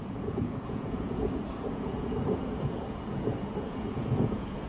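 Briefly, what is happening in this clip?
Passenger train running on the rails.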